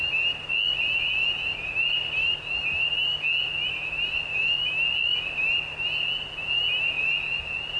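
Dense chorus of frogs calling: a continuous mass of short, high, overlapping peeping notes, with a faint steady low hum underneath.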